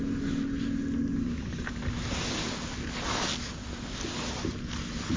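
Wind noise on the microphone over a low rumble, with a steady low hum that fades out in the first second and a half. About halfway through comes a short swish as a light spinning rod is cast, followed by a few faint clicks.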